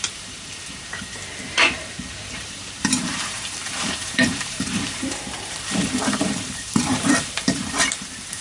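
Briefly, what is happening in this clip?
Steel spoon stirring and scraping chicken curry in a metal pan, clinking irregularly against the pan's sides, over the sizzle of the frying curry.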